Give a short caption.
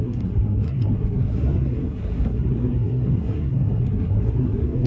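An old Jeep's engine and drivetrain running at low speed on a rough dirt trail, a steady low rumble heard from inside the cab, with a few light knocks and rattles over bumps.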